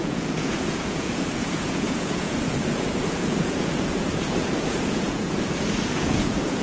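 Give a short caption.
Whitewater rapids rushing and churning steadily around a kayak, heard close up from the boat, with wind and spray on the microphone.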